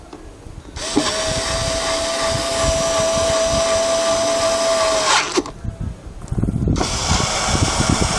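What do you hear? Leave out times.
Small cordless screwdriver driving the screws of a car's plastic air-filter housing cover.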